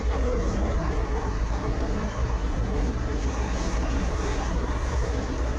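Steady low rumble with a constant hum from a ship under way at sea: engine and machinery noise mixed with wind on the microphone.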